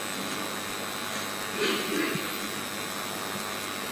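Steady background hiss with faint high, steady whines, the room and sound-system noise under a pause in the reading. About two seconds in there is a brief, faint vocal sound from the reader.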